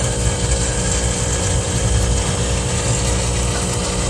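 Aquarium pump running steadily, a low hum with water noise.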